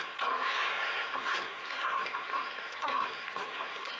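A deer fawn nosing and rubbing against a trail camera right at the microphone: an irregular run of scratchy rubs and light knocks of fur and muzzle on the camera housing.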